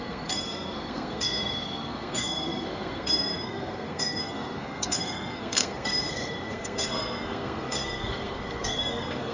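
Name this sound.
crossing bell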